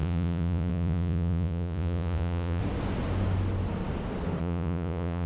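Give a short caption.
Motorboat engine running under wind and rushing water.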